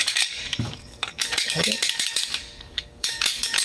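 Clicking and clattering of small plastic plumbing parts, a pump strainer and PEX fittings, being picked up and handled on a hard work surface, in three quick clusters of clicks.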